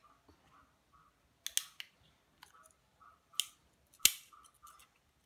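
Large red Victorinox Swiss Army knife being worked by hand, its blades and tools snapping open and shut on their springs with sharp metallic clicks: a pair a little over a second in, one about three seconds in and the loudest about four seconds in, among lighter clicks.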